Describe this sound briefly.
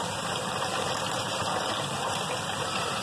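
Potato pakoras deep-frying in hot oil in an iron karahi: a steady sizzle, with a handful of sharp clicks scattered through it.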